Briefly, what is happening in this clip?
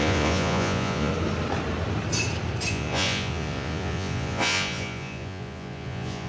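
A steady low rumble, like nearby road traffic, fading slowly.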